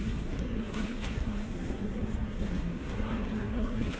Cumberland Pkwy SE, Atlanta, GA, USA - Willys Mexican Grill
The ambience of a Mexican restaurant. Kitchen sounds, people ordering, crinkling of paper bags, etc. The restaurant was less busy than usual due to covid restrictions, and there was only one person dining in.
[Tascam DR-100mkiii & Roland CS-10EM binaural earbuds]
Georgia, United States, 10 January 2021, 19:58